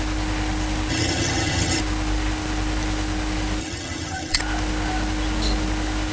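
A single sharp computer-mouse click about two-thirds of the way in, over a steady low hum and faint background noise from an open microphone.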